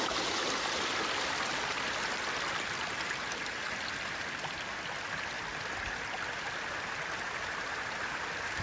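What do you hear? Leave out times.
A small stream running over rocks.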